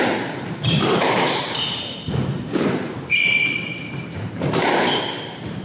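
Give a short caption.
Squash rally: the ball smacks off racquets and the court walls about a dozen times, each hit trailing off in the enclosed court's echo, with short squeaks of shoes on the wooden floor between hits.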